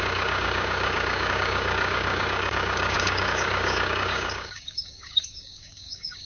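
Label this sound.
motor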